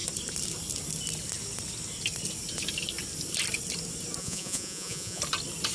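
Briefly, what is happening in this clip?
Irregular soft crackles and clicks from a wet cast net and water weeds being handled by hand.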